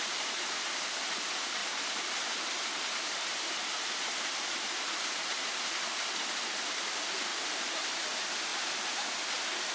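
Small waterfall spilling down a rock face: a steady, unbroken rush of falling water.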